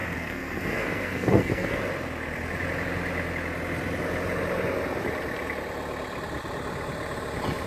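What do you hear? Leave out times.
Toyota Hilux 2.8 four-cylinder diesel engine revving under load as the pickup, in two-wheel drive, tries and fails to climb a dirt mound. The revs rise and drop in several pushes.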